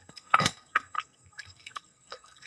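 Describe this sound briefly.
Small splashes and drips of water as a hand works through a shallow, rocky stream, picking up snails.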